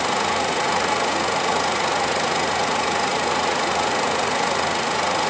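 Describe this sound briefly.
Home-movie film projector running: a steady mechanical whir with a fast, even clatter of the film advancing through the gate.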